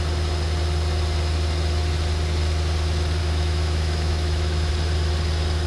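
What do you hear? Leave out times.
ESCO PM III 1530 abrasive fast-wire CNC profile saw running as its wire cuts a dense polyisocyanurate foam block: a steady low machine hum with a couple of constant higher tones above it, unchanging throughout.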